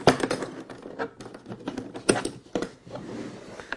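A hard plastic Makita drill carry case being handled and opened: a string of sharp clicks and knocks as its latches are unsnapped and the lid is swung open, loudest about two and a half seconds in.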